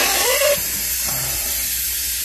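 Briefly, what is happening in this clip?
Water rushing out of a well pressure tank through an opened spigot and garden hose, a steady hiss with spray from a leaking hose connection, as the tank is drawn down.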